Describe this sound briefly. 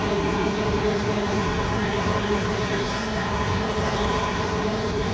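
A car engine at high revs at speed, holding one steady pitch for the first two-thirds.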